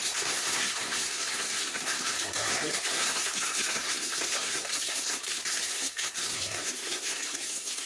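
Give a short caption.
Water trickling and splashing steadily.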